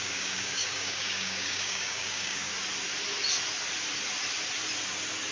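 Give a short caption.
Small caged parrots, budgerigars among them, giving short, high chirps here and there over a steady background hiss and low hum.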